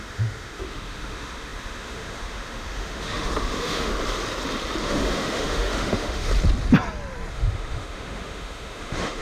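Rushing water of a shallow mountain stream with wind rumbling on the microphone. Midway the electric trial bike rides through the water and the splashing grows louder, with one sharp knock just after.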